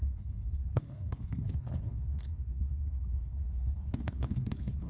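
Aerial fireworks shells bursting: a sharp bang about a second in, a few scattered cracks after it, and a rapid cluster of several bangs near four seconds as a row of shells goes off together, over a steady low rumble.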